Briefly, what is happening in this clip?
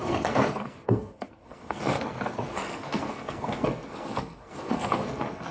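A brown paper bag rustling and crinkling as hands rummage inside it.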